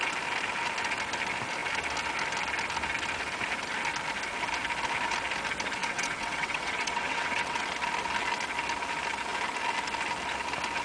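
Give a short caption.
Small electric motor of a rotating jewellery display stand running with a steady whir and a constant whine, with faint scattered ticks.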